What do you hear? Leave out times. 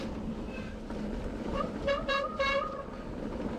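Mountain bike disc brakes squealing under braking.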